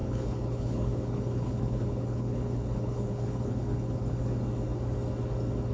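Steady low hum of running commercial-kitchen equipment, with a few faint constant tones above it and a light hiss.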